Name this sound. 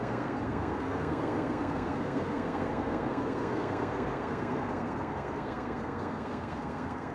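ambient noise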